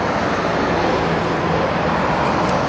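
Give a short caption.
Road traffic.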